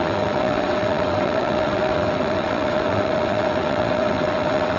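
Standard Modern 1660 geared-head lathe running with its spindle at about 500 rpm: a steady whine over an even mechanical hum.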